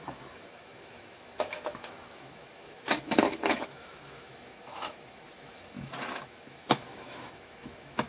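Irregular metallic clinks and knocks as a spin indexer and small metal parts are handled and moved on a wooden workbench. The loudest is a quick cluster of clinks about three seconds in.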